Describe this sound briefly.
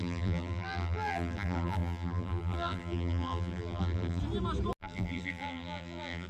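Overlapping shouts and calls of players and spectators across an open football pitch, the voices distant and scattered.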